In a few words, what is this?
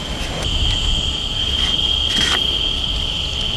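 insects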